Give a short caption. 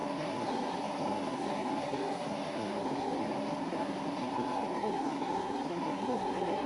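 Gravity-feed air spray gun spraying primer with a steady hiss of compressed air, over the steady drone of the shop air compressor running.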